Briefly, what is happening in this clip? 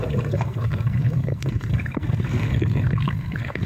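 Underwater water noise: steady sloshing and gurgling of water around a camera filming on a shallow reef.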